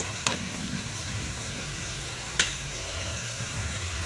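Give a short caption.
Crabs stir-frying in a steel wok: a steady sizzle, with a metal spatula and ladle scraping and clinking against the wok.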